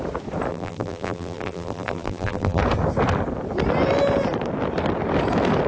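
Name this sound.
wind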